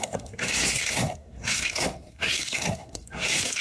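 A squishy fidget ball filled with water beads being squeezed in the hands over and over, making a wet, crackly squelch about once a second.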